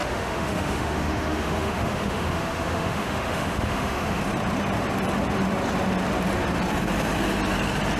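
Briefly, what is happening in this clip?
Street traffic on a rain-wet road, with a steady hiss of tyres on wet asphalt.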